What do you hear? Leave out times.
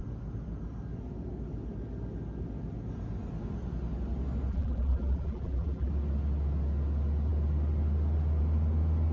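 Turboprop airliner's engine and propeller heard from inside the cabin on the takeoff roll.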